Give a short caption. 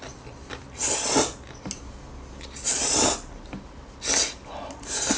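A person slurping instant ramen noodles off chopsticks, about six separate wet slurps with short pauses between.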